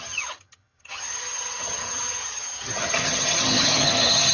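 Cordless drill with an 11/32 bit drilling out a pilot hole in the metal rear frame plate of a John Deere D140 garden tractor. The drill starts about half a second in, runs steadily, then gets louder from about two and a half seconds in as the bit cuts into the metal.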